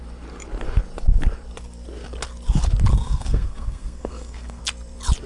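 Close-up crunching and chewing of mouthfuls of freezer frost (frozen ice crystals), in irregular bursts. The loudest come about half a second in and around two and a half seconds in, with a few sharp crunches near the end.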